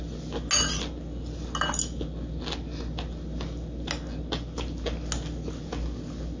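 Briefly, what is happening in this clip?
Metal fork clinking and scraping against a ceramic bowl of pancit noodles in scattered sharp clicks.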